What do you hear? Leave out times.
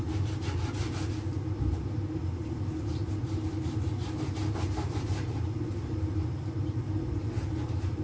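A lidded pot of fish soup boiling on a gas stove burner: a steady low rumble with a few faint ticks.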